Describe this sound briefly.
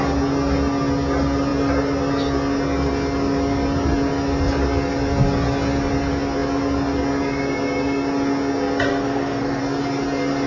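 Steady electrical hum over background hiss.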